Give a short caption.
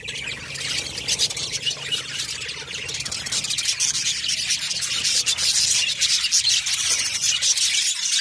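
A flock of budgerigars chattering and warbling, many birds at once in a dense, continuous high-pitched twitter.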